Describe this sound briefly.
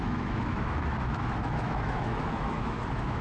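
City street traffic: cars and trucks driving past.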